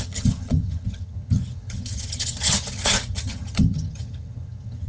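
Foil wrapper of a trading-card pack being torn open and crinkled by hand, in two spells, with a few soft knocks as cards are handled on the desk.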